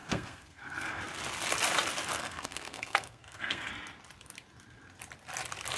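Crinkling of clear plastic gloves as hands handle a large stainless-steel bowl, then thick white paste poured from a steel pot into it with a few light knocks of metal. Near the end the pot is tipped and shaken to empty it, which is the loudest part.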